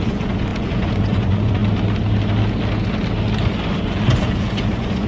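Steady noise inside a parked car's cabin: the engine idling with a low, even hum, and rain hissing on the roof and windows.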